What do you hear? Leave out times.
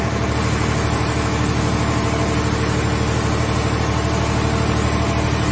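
Hydraulic scrap car baler and its grapple loading arm running with a steady, even engine-like drone while lifting a car body into the baler chamber.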